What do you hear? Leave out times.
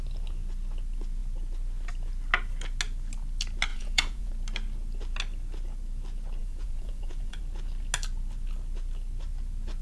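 Close-up chewing of a mouthful of lettuce-wrapped squid, with wet clicks and crunchy smacks scattered through. A steady low hum runs underneath.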